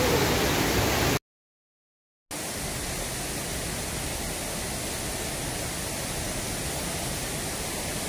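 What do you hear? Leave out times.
Floodwater from an overtopped river weir rushing steadily across the ground.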